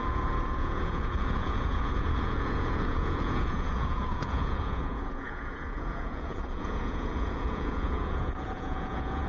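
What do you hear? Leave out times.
Go-kart engine running at racing speed, heard onboard over heavy wind rumble.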